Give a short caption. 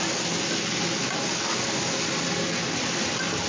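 Okra, onions and spices frying in a nonstick wok with a steady sizzle.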